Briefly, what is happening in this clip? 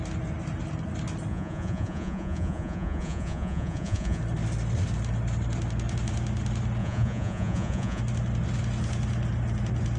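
A bus in motion: its engine and road noise make a steady low drone, with the engine note shifting slightly as it changes speed.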